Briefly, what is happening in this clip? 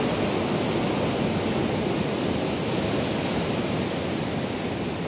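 Atlantic Ocean surf breaking and washing up the beach.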